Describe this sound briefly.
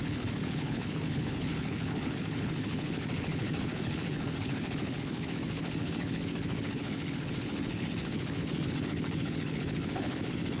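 42-inch band sawmill ripping a teak log: a loud, steady machine drone with a low hum. A thin high whine rides over it for most of the cut.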